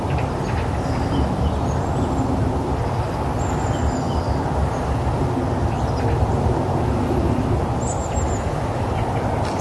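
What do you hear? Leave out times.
Outdoor farmyard ambience.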